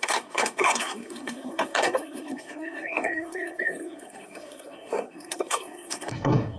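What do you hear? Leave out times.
Sharp clicks and snaps of hand-tool work at a wooden workbench.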